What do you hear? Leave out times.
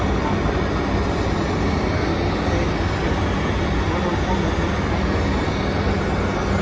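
Heavy diesel truck engine running steadily.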